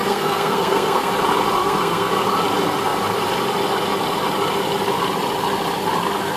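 Steady mechanical hum with a faint hiss from an aquarium filter pump running.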